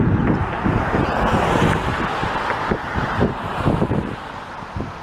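Road traffic passing, a pickup truck's tyres hissing on the wet road, swelling to its loudest around two seconds in and then easing off. Wind buffets the microphone throughout.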